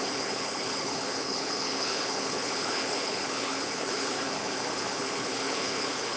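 Handheld butane torch burning with a steady hiss of its blue flame. It is heating solder onto the end of a throttle cable to form a new cable end.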